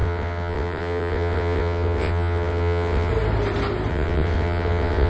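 Compact wheel loader's diesel engine running as it pushes snow with its bucket: a steady low rumble with a whine that wavers up and down in pitch as the revs change.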